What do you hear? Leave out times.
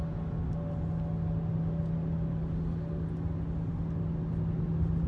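Steady low drone of a car driving at road speed, heard from inside the cabin: engine and tyre rumble with a constant low hum.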